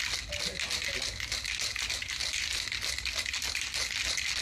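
Ice cubes rattling hard inside a glass cocktail shaker with a metal cap, shaken rapidly and without pause to chill a vodka and dragon fruit cocktail.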